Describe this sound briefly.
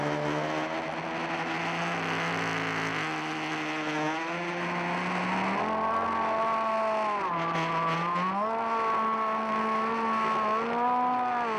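Arrow Shark RC boat's motor whining at speed, its pitch dipping and climbing again several times as the throttle changes, over the rush and splash of water against the hull, heard from on board.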